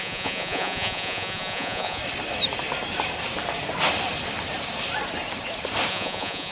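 Outdoor ambience: a steady high hum with faint chirps, broken by a few sharp clicks, the loudest about three and a half seconds in.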